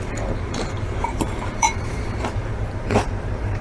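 A person chewing a mouthful of lettuce salad, with faint mouth clicks, and a single sharp clink of a metal fork on a bowl about two seconds in.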